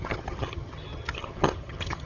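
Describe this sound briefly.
Close-miked crunching and chewing of frozen matcha ice: many sharp, crisp crunches in quick, irregular succession, over a steady low hum.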